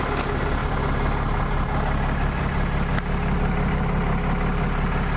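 A big truck's engine idling steadily close by, with one faint click about three seconds in.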